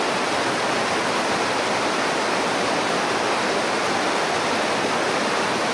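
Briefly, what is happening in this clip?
Waterfall and stream water cascading over boulders, a steady, unbroken rush of water.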